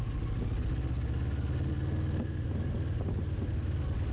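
A CFMoto 400NK motorcycle riding on a dirt road, heard from a camera on the bike: the engine runs under a heavy, steady low rumble of wind buffeting the microphone.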